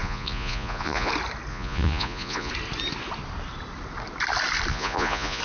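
A hooked common carp splashing and thrashing at the surface in shallow water at the bank, in irregular bursts: at the start, about a second in, and again about four and a half seconds in, over a low rumble.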